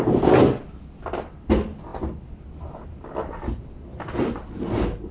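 Snow pusher shovel scraping snow across a paved driveway in a series of irregular strokes, the longest and loudest in the first second, then shorter scrapes every half second to a second.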